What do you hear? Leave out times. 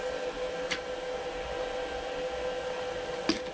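A steady machine hum, over which a few light metallic clicks come as a tap is turned by hand in a tap wrench to thread a grub-screw hole in a steel bush.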